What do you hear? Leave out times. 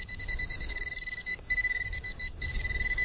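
Handheld metal-detecting pinpointer probe beeping rapidly and high as it is pushed into the soil over a shallow metal target.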